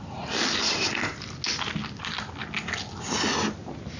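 Close-miked biting into and chewing a chunk of kimchi-braised pork: a wet bite about half a second in, then a run of short sharp mouth clicks and smacks, and a breathy hiss near the end.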